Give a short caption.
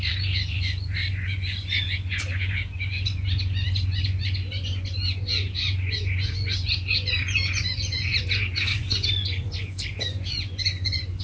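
A dense, continuous chorus of bird chirps and rapid calls, over a steady low rumble.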